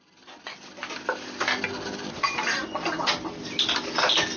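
Hand wire brush scrubbing rust off a corroded steel bolt and frame in irregular scratching strokes, starting a moment in and growing louder. Near the end come a few sharper metal clinks, fitting a socket wrench being set onto the bolt.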